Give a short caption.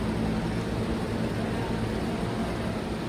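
Steady low rumble and hum of an underground subway station, with no distinct events.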